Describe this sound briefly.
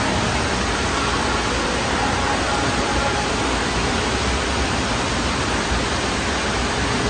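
Steady, even rushing noise that does not change, with faint, indistinct tones from the background over it.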